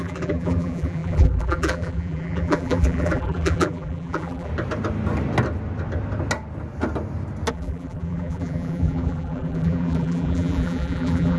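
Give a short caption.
Scattered clicks and small knocks of pliers and metal and plastic parts being handled at a car's trunk lid latch, over a steady low hum.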